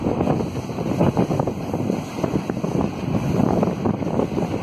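WDM3D diesel-electric locomotive's ALCO-type diesel engine chugging under power as it hauls the train, heard from a carriage window with wind buffeting the microphone.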